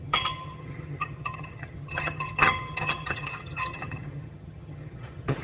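Opal glass lamp shade being set onto a brass shade holder: a run of light glass-on-metal clinks, some ringing briefly, then a duller knock near the end.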